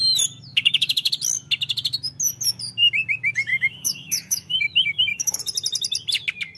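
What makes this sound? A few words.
blue flycatcher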